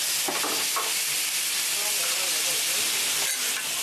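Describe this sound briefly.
Yakisoba noodles sizzling on a hot flat-top steel griddle, with short knocks and scrapes of metal spatulas against the plate as the noodles are turned.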